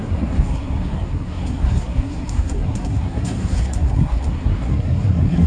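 Wind rumbling on the microphone over the wash of water against the rocks of a seaside breakwater, with a faint steady hum through the first half.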